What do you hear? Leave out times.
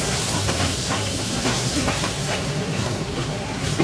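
Myanmar Railways YD-class 2-8-2 steam locomotive working a train past, its exhaust beats and steam hiss growing louder as it nears and passes.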